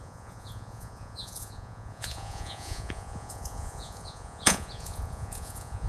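Toothbrush bristles scrubbing at the base of an amaryllis bulb: soft intermittent scratching over a low steady rumble, with one sharp knock a little after the middle.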